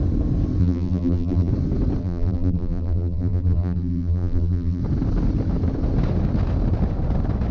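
Mercury ME F 5 M single-cylinder four-stroke outboard running steadily at speed, the inflatable boat up on the plane, mixed with wind buffeting the microphone.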